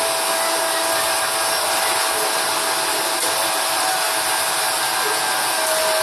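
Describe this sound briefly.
Small electric drill running with a thin bit in a car headlamp housing, drilling out a rusted screw.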